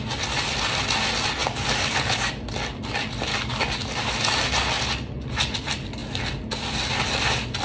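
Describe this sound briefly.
Plastic EVA aroma beads being mixed with gold colouring powder: a continuous, irregular scraping and rattling of many small beads, with a few brief pauses.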